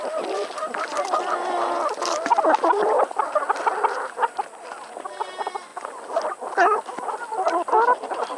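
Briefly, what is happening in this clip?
A flock of hens clucking continuously, close to the microphone, with scattered sharp taps and knocks mixed in.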